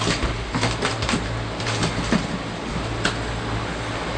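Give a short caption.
Twin outboard motors running steadily as the boat moves, a low engine drone under the rush of water and wind.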